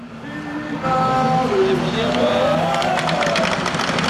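Engines of a grid of autocross touring cars running at the start line, fading in and jumping louder about a second in, with rapid clicking or crackling in the second half.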